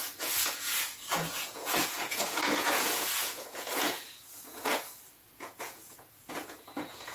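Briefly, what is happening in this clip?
Cardboard box and plastic packaging being handled and pulled apart while a toy is unpacked: irregular rustling, scraping and light knocks.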